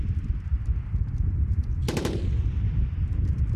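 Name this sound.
machine gun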